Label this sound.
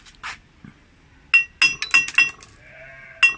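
chipping hammer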